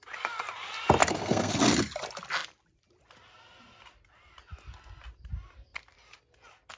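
A toy car dropping into a pool of water: a splash and sloshing, loudest for about a second and a half from just under one and a half seconds in, then fainter water movement.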